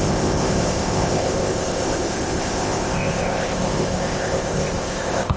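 Steady drone of an aircraft engine, a constant hum under a wide hiss, which cuts off suddenly just before the end.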